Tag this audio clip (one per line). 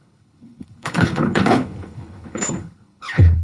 doors
squeaky
close
closing
wooden
open
gate
opening
door